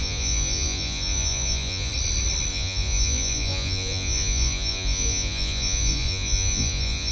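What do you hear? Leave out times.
Chorus of insects trilling: several steady high trills at different pitches, one of them pulsing rapidly, over a faint low rumble.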